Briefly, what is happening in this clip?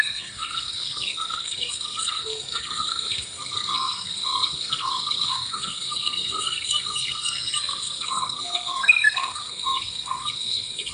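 Outdoor insect and bird chorus: a steady high-pitched insect drone runs throughout, with a long run of short repeated chirps over it and a few brighter bird calls now and then.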